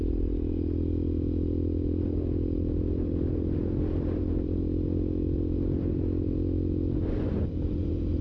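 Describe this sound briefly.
Motorcycle engine running steadily while riding along, heard from on the bike.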